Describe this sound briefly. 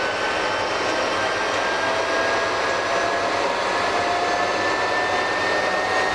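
Aircraft jet engine on a railway jet-thaw truck running at high power: a loud rushing blast of exhaust with a high whine.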